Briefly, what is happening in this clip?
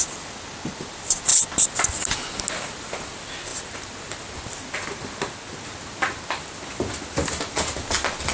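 Cats batting a small toy mouse around: a scatter of light taps and clicks.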